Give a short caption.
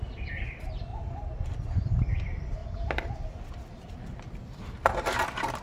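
Outdoor street background with a few short, high chirps.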